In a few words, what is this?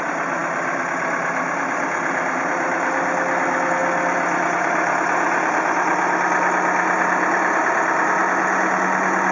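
telehandler engine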